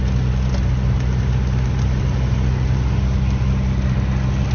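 The engine and propeller of a small single-engine plane drone steadily in flight, heard from inside the cabin. A low, even hum sits under a steady hiss.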